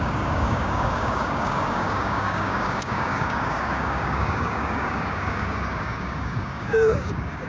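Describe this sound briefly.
Outdoor ambience on a phone recording.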